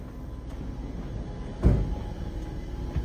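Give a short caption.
A Yokohama Municipal Subway 3000R train standing at the platform with its doors open, giving a steady low hum from its running equipment that grows slightly louder.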